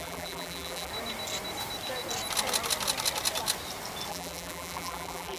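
A camera shutter firing in a rapid burst, about ten clicks a second for just over a second, midway through an otherwise near-silent stretch.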